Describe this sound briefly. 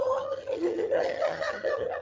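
Several women laughing and exclaiming over one another.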